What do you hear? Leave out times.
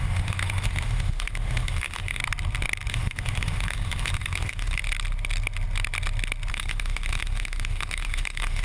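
Harley-Davidson V-twin motorcycle engine running steadily at road speed, low and constant, under wind rush and the hiss of tyres and spray on a rain-soaked road.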